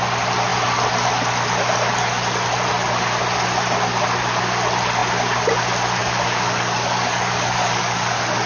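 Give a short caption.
Steady rush of running water, unchanging throughout, with a low steady hum underneath.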